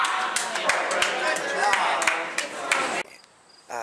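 Loud bowling-alley din: people's voices mixed with sharp clattering knocks, cutting off abruptly about three seconds in, after which faint high chirps are left.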